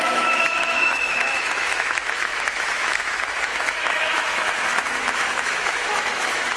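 Audience applauding, a steady patter of many hand claps.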